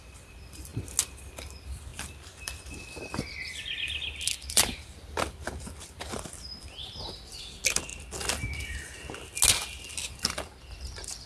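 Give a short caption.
Dry sticks being set down on a bed of wood ash in a stone fire ring: scattered knocks and clicks of wood with soft rustling, while small birds chirp now and then.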